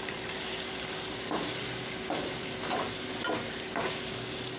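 Raw chicken wings and sliced onions sizzling in a nonstick pot while a wooden spoon stirs them, the spoon knocking against the pot several times.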